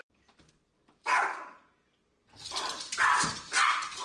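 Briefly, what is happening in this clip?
Small fluffy dog barking and yapping excitedly in several separate bursts at mail coming through a front-door letter slot, with paper rustling as it shreds the mail.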